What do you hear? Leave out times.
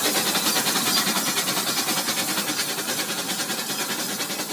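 Battery-powered toy train running on plastic track after a crash, a fast rhythmic clatter that fades steadily.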